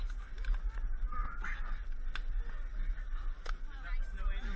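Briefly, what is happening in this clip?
Indistinct voices of several people in a mud pit, with scattered short calls and shouts over a steady low rumble and occasional sharp clicks of handling noise.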